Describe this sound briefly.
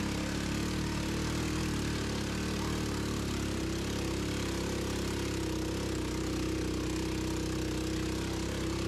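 ATV engine running at steady, held revs.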